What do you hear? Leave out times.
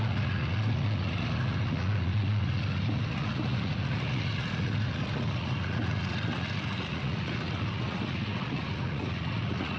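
Freight train of hopper wagons rolling past on the rails, with the steady low drone of a diesel-electric locomotive pulling away under it and faint ticks of the wheels over the track.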